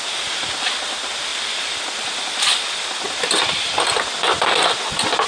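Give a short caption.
Juniper foliage being handled and cut in pruning.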